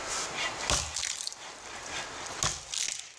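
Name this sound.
axe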